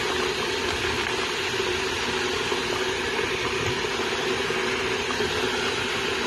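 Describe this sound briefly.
A pot of chicken in tomato juices simmering on the stove: a steady bubbling hiss.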